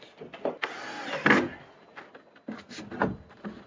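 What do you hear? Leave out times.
Knocks and clatter of hammer work on timber.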